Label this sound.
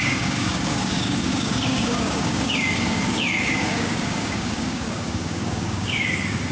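bird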